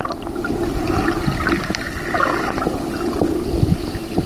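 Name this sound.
water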